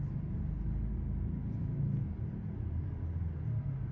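A steady low rumble, with no distinct events.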